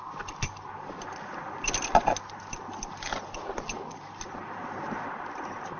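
Horse tack and riders' gear clinking and clicking in irregular jingles as riders mount and move off on their horses, with a louder clatter a little under two and a half seconds in.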